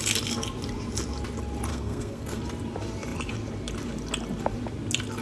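A person biting into crisp food and chewing it, mouth close to the microphone: a burst of sharp crunches right at the start and another about five seconds in, with scattered crackles of chewing in between.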